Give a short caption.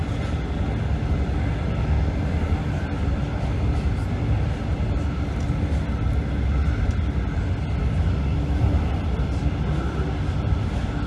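Steady low rumble of a passenger train running at speed, heard from inside the carriage: wheels on the rails and the car's running noise.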